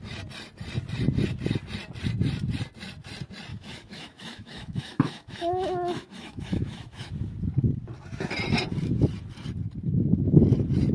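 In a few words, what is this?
scraping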